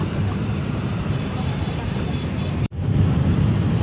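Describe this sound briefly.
Steady low rumble of idling vehicles in a stopped traffic jam.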